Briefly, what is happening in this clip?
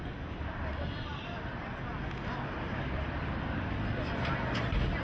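Busy street background of traffic and a murmur of voices.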